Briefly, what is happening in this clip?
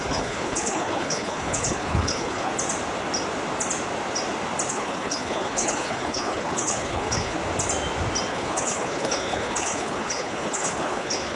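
Forest ambience.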